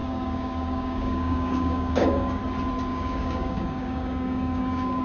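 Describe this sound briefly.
Elevator cab ventilation fan humming steadily and loudly inside a 2002 Otis elevator car.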